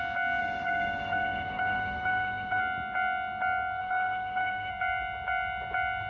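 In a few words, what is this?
crossing bell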